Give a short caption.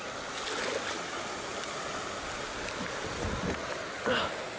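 Steady rushing noise of wind and water, with a few brief splashes as a hooked largemouth bass thrashes at the surface beside a wooden dock.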